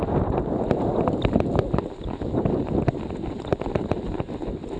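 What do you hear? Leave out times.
Storm wind buffeting the action camera's microphone while a cyclocross bike rides through snow, a steady rushing noise with frequent small clicks and knocks from the bike.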